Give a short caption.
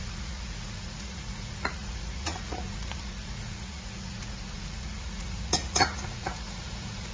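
Chopped onions and curry leaves frying in a nonstick pan with a steady, even sizzle as spice powders are added.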